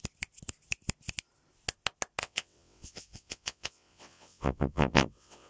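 A quick, irregular run of sharp small clicks, several a second, through the first half. A few louder, rougher rustling bursts follow near the end.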